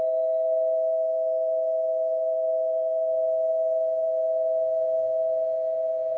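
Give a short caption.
Two metal tubes of a Pythagorean tone generator ringing together from a mallet strike.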